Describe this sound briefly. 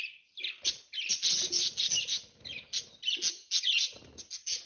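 Caged budgerigars chattering: a busy, near-continuous mix of short high chirps, warbles and squeaks.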